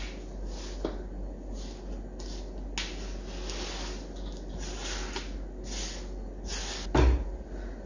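Grated carrot sliding and dropping off a plastic cutting board onto shredded cabbage in a large aluminium bowl: soft rustling swishes, with one knock about seven seconds in.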